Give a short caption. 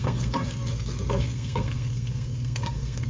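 Sandwiches sizzling steadily as they fry in butter in a skillet.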